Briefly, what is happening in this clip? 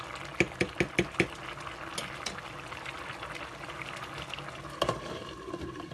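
A pot of mustard and turnip greens with smoked neck bones at a steady boil, bubbling.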